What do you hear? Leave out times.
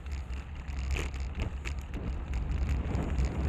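Wind noise on a bicycle-mounted camera's microphone while riding, with tyre and road noise and many small rattling clicks as the bike rolls over the pavement.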